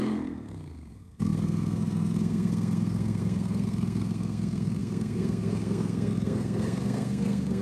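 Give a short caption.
ATV engine revving hard in deep mud.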